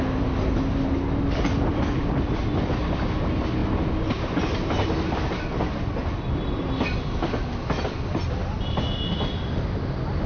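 ICF-built Mumbai suburban local train running at speed, heard from inside the coach: a steady loud rumble with wheels clicking over the rail joints, the clicks thickest in the middle.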